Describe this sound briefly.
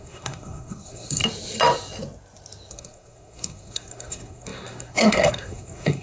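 Sharp clicks and knocks of plastic fittings and a pry tool as a PCV (crankcase breather) hose is worked off its connector by hand, three louder strokes spread out among fainter handling noises.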